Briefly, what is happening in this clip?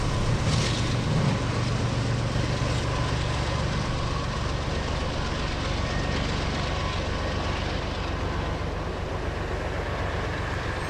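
Loaded coil steel freight cars rolling past on the rails: a steady rumble of steel wheels on track.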